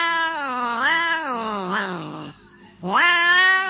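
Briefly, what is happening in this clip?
Domestic cat yowling in two long, drawn-out calls with a wavering pitch.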